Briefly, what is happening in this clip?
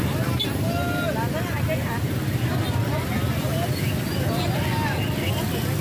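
Busy open-air produce market ambience: a steady low rumble under scattered, indistinct voices of vendors and shoppers talking.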